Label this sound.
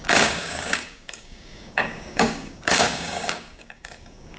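impact gun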